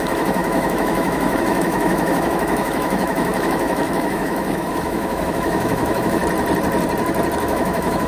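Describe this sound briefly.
Janome 1050DC computerized sewing machine running steadily at speed, stitching a decorative stitch.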